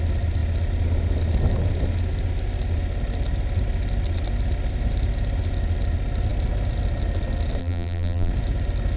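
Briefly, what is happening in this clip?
Yamaha Super Ténéré's parallel-twin engine running steadily at low speed on a descent, with tyres on a rough gravel track giving a constant patter of small knocks and rattles over a hiss of road and wind noise.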